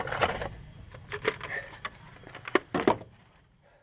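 Irregular knocks and clicks of footsteps and equipment handling while a chainsaw is carried. The sound cuts off suddenly about three seconds in.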